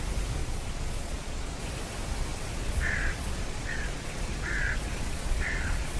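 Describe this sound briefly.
A steady loud hiss, with three bouts of animal calls.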